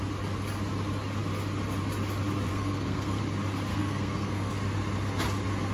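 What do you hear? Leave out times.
Steady low electrical hum over a constant background rush, with a few faint clicks.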